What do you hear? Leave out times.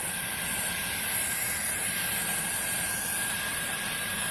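Brazing torch flame hissing steadily on a copper refrigerant line, with a faint steady whistle.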